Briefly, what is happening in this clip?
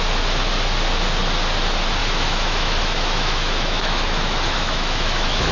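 Steady outdoor forest ambience: an even rushing noise.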